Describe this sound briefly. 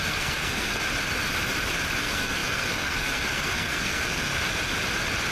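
Fast river current rushing over rocks, a steady, even wash of water noise.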